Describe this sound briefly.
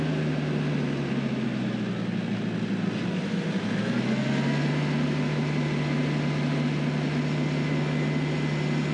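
TYM T474 compact tractor's diesel engine running under work. Its pitch dips and picks back up several times.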